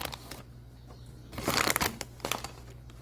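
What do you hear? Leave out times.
Spoonfuls of cornstarch being tipped and scraped off a spoon into an empty cooking pot.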